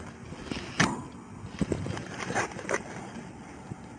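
A few light knocks and scuffs of a rifle and duty gear being handled and shifted close to a body-worn camera.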